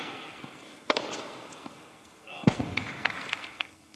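Two hard tennis-ball strikes, about a second and a half apart, each ringing on in the hall's echo; the second is the louder.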